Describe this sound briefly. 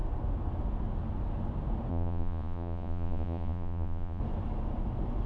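Steady low road and engine noise inside the cabin of a BMW 730d diesel saloon cruising at motorway speed.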